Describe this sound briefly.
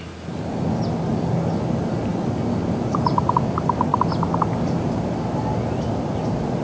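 Common raven giving its knocking call.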